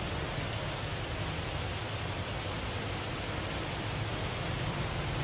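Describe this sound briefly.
Heavy rain pouring steadily: a dense, even hiss with a low rumble underneath.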